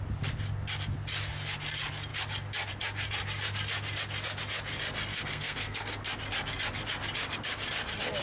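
Steel shovel blade jabbed rapidly up and down into wet concrete in a post hole, a quick even gritty scraping of about five strokes a second, working the concrete down so it settles in the hole.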